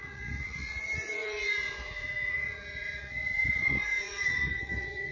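Small electric motor and propeller of an E-flite UMX Timber X RC plane whining steadily in flight, the pitch shifting slightly as the throttle changes, with wind buffeting the microphone.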